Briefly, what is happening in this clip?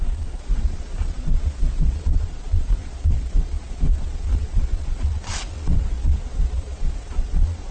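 Pen writing on a paper diary page on a wooden desk, heard close up: a busy, irregular run of soft low taps and scratches from the pen strokes, with a few brief higher swishes of paper and hand movement.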